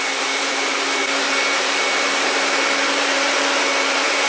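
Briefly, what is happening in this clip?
Robot vacuum cleaner running steadily.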